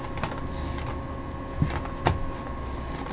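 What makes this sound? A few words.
playing cards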